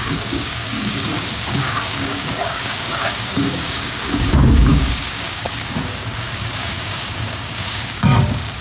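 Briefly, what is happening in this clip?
Sliced onions and tomatoes sizzling in hot oil in a non-stick wok, stirred and scraped with a wooden spatula with small scattered clicks.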